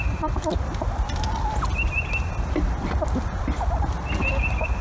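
A small flock of hens clucking softly as they feed, with light sharp taps of pecking and a short high chirping phrase that comes back about every two seconds. A low wind rumble sits on the microphone underneath.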